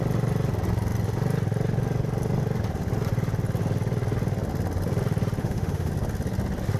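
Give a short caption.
Honda GL motorcycle's single-cylinder four-stroke engine running steadily under way, loud and with a fast, even pulsing.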